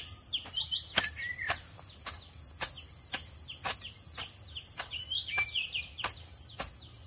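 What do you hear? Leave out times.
Steady high insect drone.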